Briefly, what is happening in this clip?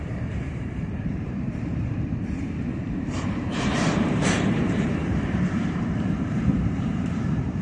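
CSX freight cars rolling past slowly during switching, a steady rumble of wheels on rail.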